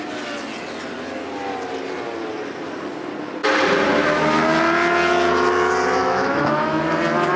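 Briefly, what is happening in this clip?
Racing motorcycle engines at high revs, their pitch rising and falling with the throttle and gear changes as the bikes go past, in several cut-together shots.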